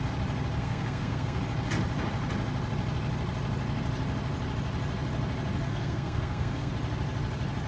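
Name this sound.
heavy machinery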